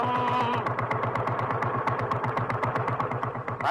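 Motorcycle engine idling with a rapid, even beat, after a short pitched tone in the first second.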